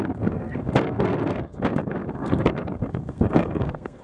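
Wind buffeting the camera's microphone in uneven gusts, a loud rumbling rush.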